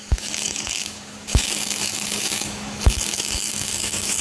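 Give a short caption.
MIG welder striking arcs on steel parts.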